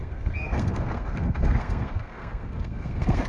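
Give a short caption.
Downhill mountain bike riding over rough ground: wind rushing over the microphone with the rattle and knocks of the bike.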